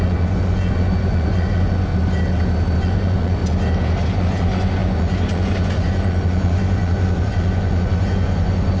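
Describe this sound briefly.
Six-axle FEC diesel-electric locomotive running close by, a steady low engine drone throughout, with a few sharp metallic knocks now and then.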